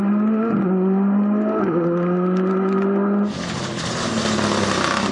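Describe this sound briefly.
Several rally cars, among them a Mitsubishi Lancer Evolution, a Škoda Fabia R5 and an Opel Adam, driven hard one after another on a wet road, their engines revving up and dropping back again and again through gear changes. Stretches of loud hiss from the tyres throwing up spray run alongside the engines.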